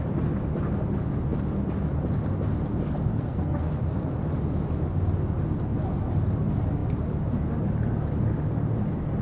workers attach towboat to coal barges, cracking ice of the frozen spree river, promenaders
the city, the country & me: january 26, 2014
Berlin, Germany, 26 January